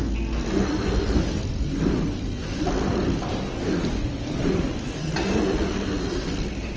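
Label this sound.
bicycle tyres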